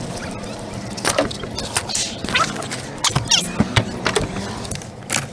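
A run of sharp clicks and knocks as a car door is opened and someone gets into the driver's seat, starting about a third of the way in, with one loud knock about three-quarters through.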